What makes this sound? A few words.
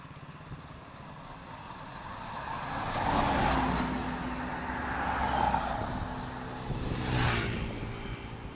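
bus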